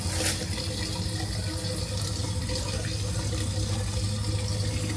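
Steady running water with a low steady hum underneath.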